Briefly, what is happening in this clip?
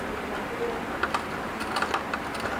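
Small irregular clicks and ticks of a precision screwdriver turning a tight screw in a DVR's case cover, over a steady background hum.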